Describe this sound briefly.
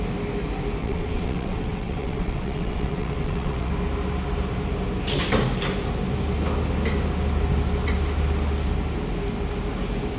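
Siemens C651 train standing at the platform with a steady electrical hum.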